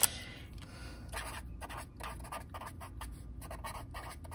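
Invisible-ink pen writing on lined notebook paper: faint, short, irregular pen strokes from about a second in, after a single click just after the start.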